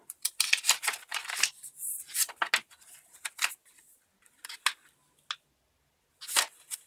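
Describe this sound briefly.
Sheet of printed paper being folded and creased by hand along its dotted lines.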